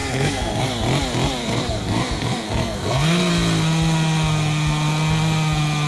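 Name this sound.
chainsaw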